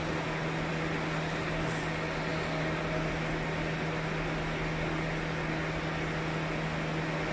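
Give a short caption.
A steady low hum with an even hiss of room noise behind it, unchanging throughout, like a fan or appliance running in the room.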